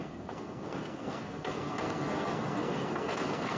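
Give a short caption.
Vintage subway trains running on elevated track, the steel wheels clicking over rail joints.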